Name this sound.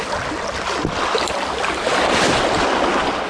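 waves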